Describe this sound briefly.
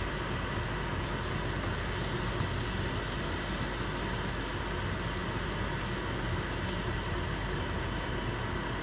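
Swiss chard steaming and sizzling in a hot stainless-steel skillet as it is stirred: a steady hiss, with a faint steady hum underneath.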